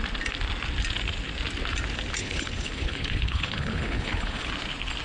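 Bicycle tyres rolling over a rough path, giving a steady crackle of small clicks, with wind rumbling on the microphone.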